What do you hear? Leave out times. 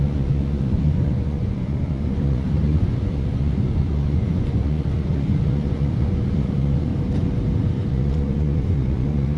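Airliner cabin noise during landing.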